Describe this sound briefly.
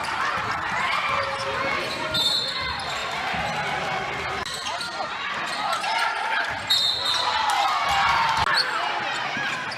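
Basketball being dribbled and bouncing on a hardwood gym floor, with short high squeaks several times, typical of sneakers on the court. Voices of players and spectators echo in the large hall.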